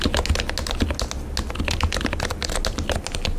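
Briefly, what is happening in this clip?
Fast, continuous typing on an HHKB Professional 2 keyboard with lubed Topre switches and stabilisers: a dense, even stream of keystrokes.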